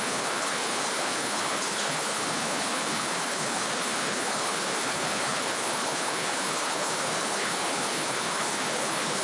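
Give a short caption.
Heavy typhoon rain pouring down steadily, an even, unbroken hiss.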